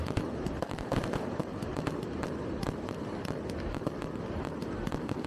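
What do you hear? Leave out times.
Aerial fireworks going off in a dense, unbroken stream of rapid bangs and crackles, with shells launching and bursting overhead.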